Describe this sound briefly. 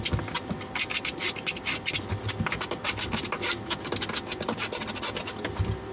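Trowel scraping and rubbing thinset mortar into Schluter Ditra uncoupling membrane, a rapid run of scrapes and clicks, sped up by the time lapse.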